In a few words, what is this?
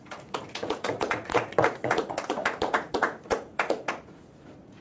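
applause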